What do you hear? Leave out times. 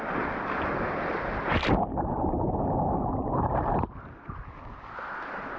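Rushing whitewater of a river rapid churning around a kayak, a steady loud rush.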